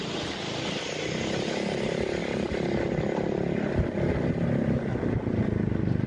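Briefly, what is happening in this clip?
Bicycle rattling and clattering as it rolls over a rough, cracked concrete road, with a steady rush of road noise.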